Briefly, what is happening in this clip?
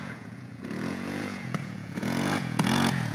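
Quad bike (ATV) engines revving and running as the four-wheelers ride around a dirt patch. The engine note swells and climbs in pitch several times.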